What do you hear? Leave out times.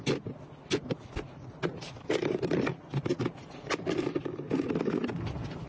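Lipstick tubes and makeup cases being set down and slotted into a clear acrylic organizer and its drawers: an irregular run of many sharp clicks and taps of plastic and metal on acrylic, with some scraping.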